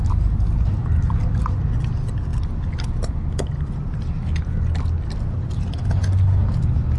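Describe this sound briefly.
A Rottweiler puppy chewing and crunching a raw carrot, with scattered sharp crunches as it bites.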